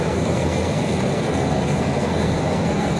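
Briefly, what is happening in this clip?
Steady cabin noise of an Embraer 190 airliner in flight, seated over the wing: the hiss of rushing air and the even drone of its CF34 turbofan engines, climbing through cloud.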